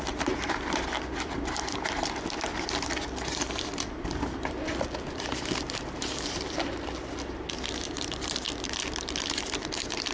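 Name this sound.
plastic wrapper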